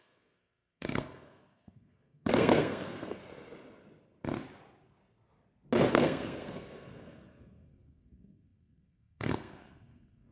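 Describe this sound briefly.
Raccoon Fireworks 'Lion Threat' consumer cake firing its shots one at a time. Each shot is a short launch thump.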